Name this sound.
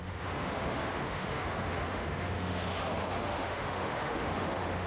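ocean waves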